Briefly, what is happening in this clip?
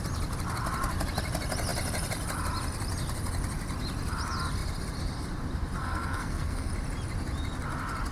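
Outdoor ambience with a steady hiss and small birds chirping.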